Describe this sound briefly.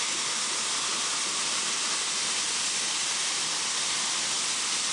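Steam locomotive standing and blowing off steam.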